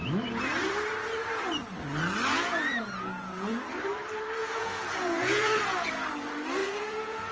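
Ferrari LaFerrari's V12 revving hard during a burnout, its pitch climbing and dropping several times, with the rear tyres squealing.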